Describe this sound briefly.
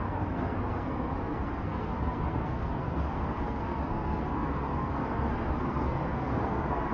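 Outdoor city street ambience: a steady wash of traffic noise.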